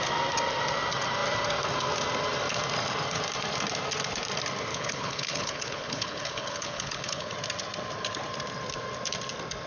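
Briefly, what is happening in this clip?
A small electric ride-on go-kart's motor whines steadily at one pitch.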